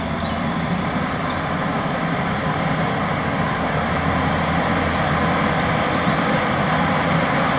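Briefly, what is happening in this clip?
Airbus H135 helicopter's Pratt & Whitney PW206B3 turboshaft engines starting up: a low hum comes in.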